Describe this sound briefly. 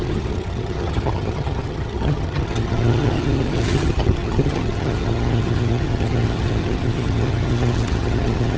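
Tractor engine running steadily.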